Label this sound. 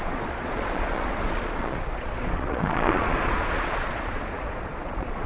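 waves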